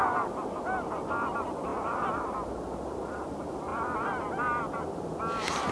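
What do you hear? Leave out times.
Geese honking, many overlapping calls in two bouts, over a steady low background hiss.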